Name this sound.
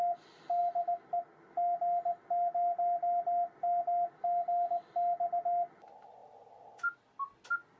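radio receiver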